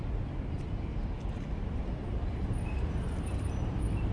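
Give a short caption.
Street traffic noise.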